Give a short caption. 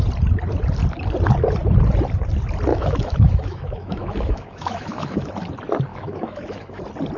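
Double-bladed kayak paddles dipping and pulling through the water in a steady rhythm of strokes, with water splashing and lapping against an inflatable drop-stitch canoe.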